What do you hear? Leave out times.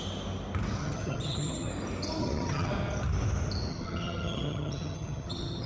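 Basketball dribbled on a hardwood gym floor during play, short knocks coming steadily throughout, with players' shouts ringing in the large hall and loudest a few times.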